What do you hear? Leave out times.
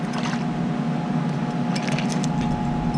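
Scattered light clicks and clinks of fishing tackle as a hooked fish is reeled in to the kayak, over a faint steady hum.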